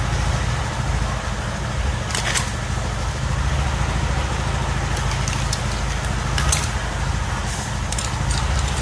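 A few light metallic clicks and clinks as a motorcycle cam sprocket and its bolts are handled at the open cylinder head, the sharpest one a little past the middle, over a steady low background rumble.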